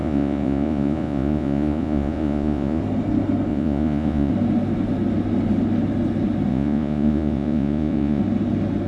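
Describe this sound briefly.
A steady, unchanging low rumble with a constant hum underneath, like a machine or appliance running.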